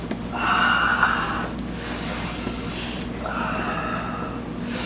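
A man breathing heavily and gasping in pain after a blow to the head, in slow alternating breaths in and out, about three full breaths.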